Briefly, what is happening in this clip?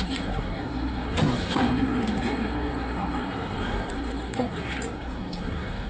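Large knife cutting an Atlantic bonito into steaks on a plastic cutting board.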